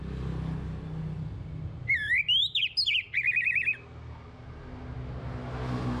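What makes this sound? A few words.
thrush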